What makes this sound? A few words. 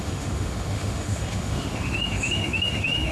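bird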